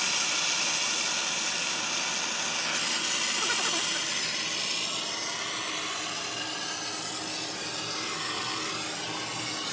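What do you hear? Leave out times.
Plumber's gas torch hissing as its flame heats a copper pipe fitting for soldering.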